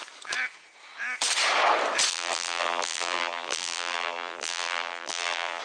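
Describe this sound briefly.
Duck quacking.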